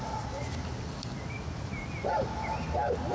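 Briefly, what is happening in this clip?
German Shepherd dog barking.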